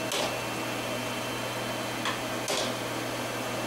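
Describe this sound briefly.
Computer keyboard keys pressed one at a time while stepping through BIOS menus.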